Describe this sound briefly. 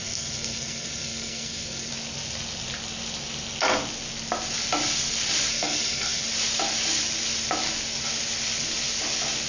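Onion and tomato masala frying in a pan with a steady sizzle.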